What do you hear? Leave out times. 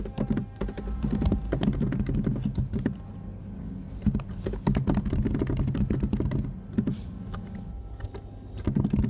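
Computer keyboard being typed on in quick runs of key clicks, broken by short pauses, as a sentence is entered.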